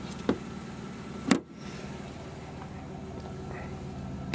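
Sharp clicks and knocks from handling the rear hatch of a 1998 Plymouth Voyager minivan. The loudest click comes about one and a half seconds in, and a heavier thump near the end as the hatch handle is pulled to unlatch it. A steady low hum runs underneath.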